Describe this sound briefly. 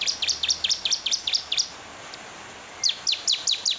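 Bar-winged prinia (ciblek) calling.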